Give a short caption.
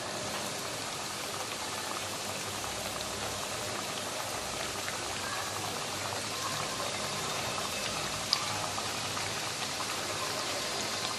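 Breadcrumb-coated fish pieces deep-frying in hot oil: a faint, steady sizzle and crackle of bubbling oil.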